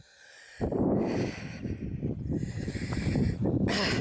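Wind buffeting the camera's microphone out on open moorland: a rough, rumbling rush of noise that cuts in abruptly about a second in, after a moment of near silence.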